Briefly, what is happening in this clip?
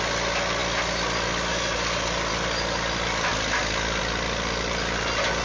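Caterpillar 955H crawler loader's diesel engine working under load while the loader pushes over brush and a tree.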